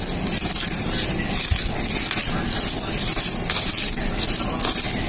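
Bare hand squeezing and mashing cooked rice with boiled potato in a plastic bowl: soft, wet squishing about two to three times a second.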